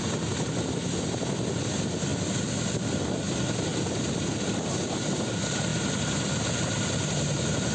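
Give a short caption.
Boeing Vertol 234 Chinook tandem-rotor helicopter running on the ground, its turbines and both rotors turning at a steady pace, with a faint high turbine whine over the rotor noise.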